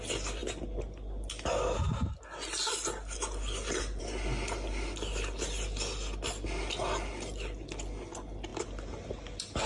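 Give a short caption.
Close-up eating sounds from a cooked goat's head: meat pulled apart by hand, wet chewing and lip smacking, and fingers and bones scraping the tray. These come as a run of irregular sharp smacks and clicks, some louder than others.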